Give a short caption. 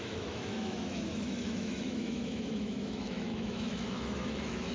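A pack of racing motorcycles passing on the circuit, several engines at high revs blending together.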